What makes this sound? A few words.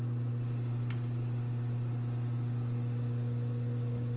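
lathe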